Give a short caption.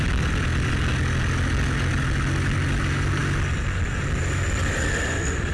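Classic British motorcycle engine running steadily under way on the road, with wind and road noise over it.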